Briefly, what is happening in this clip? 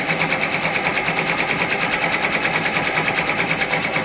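Multi-needle embroidery machine stitching a freestanding lace design onto water-soluble stabilizer: a fast, even clatter of needle strokes that runs on without a break.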